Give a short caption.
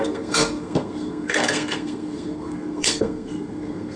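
Metal clinks and taps from handling an Optimus 111 paraffin stove's sheet-metal case and burner parts.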